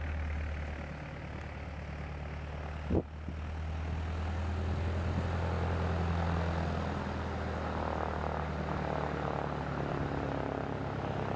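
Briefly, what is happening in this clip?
Piston engines of small single-engine Cessna propeller airplanes running, a steady low drone.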